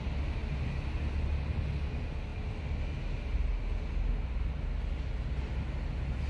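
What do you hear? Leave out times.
Large diesel engine running steadily with a low, unbroken rumble.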